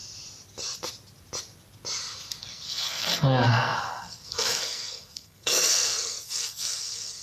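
A person gives a short voiced sigh about three seconds in, then a long breathy exhale that starts sharply about five and a half seconds in and fades. Light taps and rustles of a paper puppet being handled on a cushion fall in between.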